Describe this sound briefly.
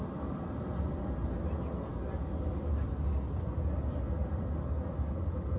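Class 810 diesel railbus in motion, heard from on board: a steady diesel engine and wheel-on-rail rumble.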